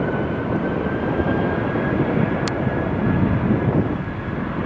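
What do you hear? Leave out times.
Boeing 737's CFM56 turbofan jet engines running at high power: a loud rumble that swells and eases.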